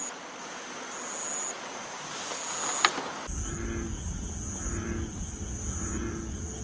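An insect trilling high and steady in repeated pulses about a second long, with one sharp click about two and a half seconds in. About halfway through a low rumble comes in underneath while the trilling goes on.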